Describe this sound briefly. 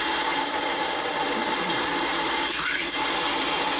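A Serdi 100 valve-seat-and-guide machine drills out a valve guide in a cast-iron Plymouth 318 poly-dome cylinder head. The spindle gives a steady high-pitched whine that sags in pitch briefly several times as the bit bites.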